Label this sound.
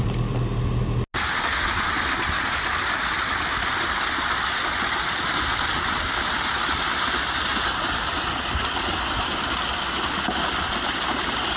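trickling water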